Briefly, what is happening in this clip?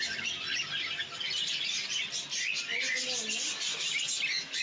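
A crowd of caged pet birds chirping and chattering together, many short high calls overlapping without a break.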